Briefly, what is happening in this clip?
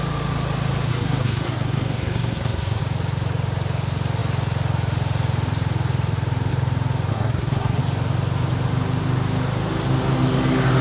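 Bajaj V15's single-cylinder engine running as the motorcycle is ridden through a flooded road.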